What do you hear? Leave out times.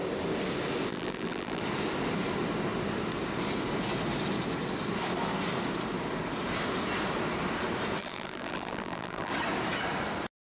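An R32 subway train pulling out of the station and running past, a steady loud rumble of motors and wheels on the rails.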